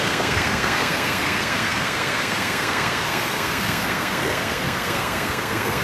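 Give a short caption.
Steady outdoor ambience: an even, unbroken hiss like distant surf or wind, holding at one level throughout.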